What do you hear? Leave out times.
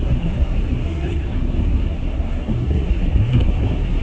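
Passenger train running, a steady low rumble of wheels on track heard from inside the carriage.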